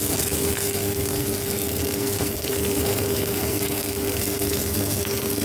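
Red mullet fillets and floured prawns frying gently in oil in a pan, a faint even sizzle with scattered small crackles over a steady hum.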